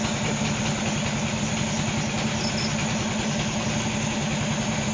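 Steady low engine hum, with a thin high whine above it.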